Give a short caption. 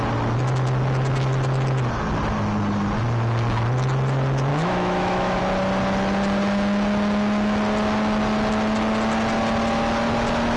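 Race car engine heard from inside the cabin, running hard over steady road and wind noise.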